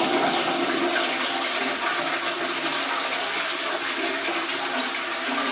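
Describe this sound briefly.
Close-coupled flush toilet flushing: a loud, steady rush of water from the cistern through the bowl and down the drain, which comes in suddenly as the handle is pushed.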